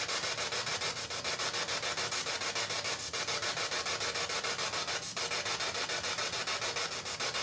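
Spirit box sweeping through radio stations: a steady hiss of static chopped into rapid even pulses, several a second.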